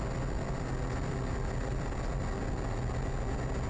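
Boeing 777 flight simulator's cabin sound: steady loud rushing engine and airflow noise with a low hum underneath and a thin high whine over it.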